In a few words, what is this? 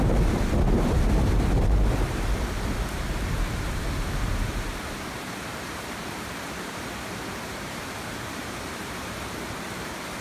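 thunderstorm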